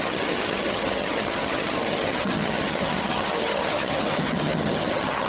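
Frying pan sizzling with a steady hiss as a cornstarch-thickened tamari and honey sauce cooks down over chicken and asparagus.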